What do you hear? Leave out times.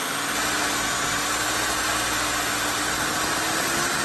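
Scale model four-cylinder Morris engine with a model-aeroplane carburettor. It fires up at once.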